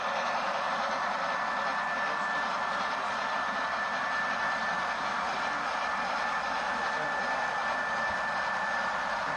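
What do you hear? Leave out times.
HO-scale model freight train of tank cars rolling past on the track: a steady rolling noise of the metal wheels on the rails, with a thin steady high whine through it.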